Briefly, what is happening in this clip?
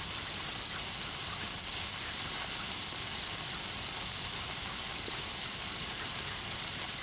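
Neon sparkler burning with a steady fizzing hiss and light crackle, while crickets chirp in quick pulsed trills.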